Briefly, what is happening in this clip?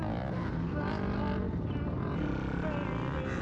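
Quad bike (sport ATV) engines running hard on a dirt trail, the pitch rising and falling again and again as the riders open and close the throttle.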